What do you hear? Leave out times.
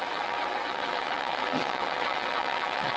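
Van engine running steadily as the van drives slowly through deep floodwater, under a steady hiss.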